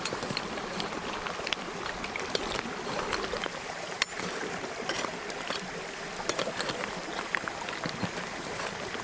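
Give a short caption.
Steady rush of flowing stream water, with scattered light clicks and knocks over it.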